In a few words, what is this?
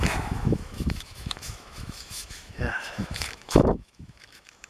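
footsteps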